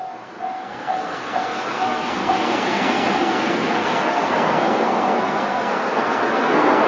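Level crossing warning bell ringing at about two strikes a second as a JR Freight EF210 electric locomotive and its container wagons run over the crossing. From about two and a half seconds in, the loud rumble and clatter of the wagons' wheels on the rails swamps the bell, which goes on faintly underneath.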